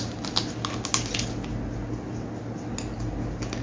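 Biting into a chocolate-coated ice cream bar: the hard chocolate shell cracks in a quick run of small crisp snaps in the first second and a half, then a few quieter clicks of chewing about three seconds in. A low steady hum runs underneath.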